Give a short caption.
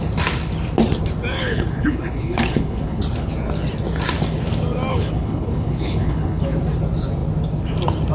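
Baseball field ambience: faint distant voices over a steady low hum. A few sharp knocks from the ball in play stand out.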